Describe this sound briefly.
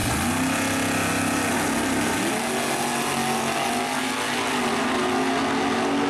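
Two drag-racing cars launching side by side and accelerating hard down the strip.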